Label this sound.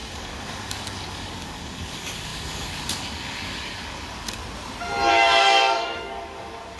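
train horn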